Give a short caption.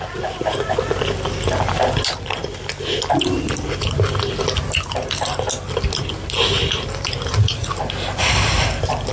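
Chewing and eating sounds of fufu with ogbono and ewedu soup: a steady run of irregular clicks and smacks from the mouth.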